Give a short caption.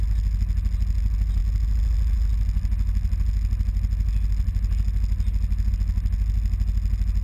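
Kawasaki Teryx side-by-side's V-twin engine idling steadily with the vehicle at a standstill, a constant low rumble with no revving.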